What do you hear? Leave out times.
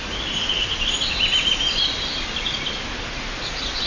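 Small birds chirping and trilling, faint, with many short high calls and quick trills over a light hiss.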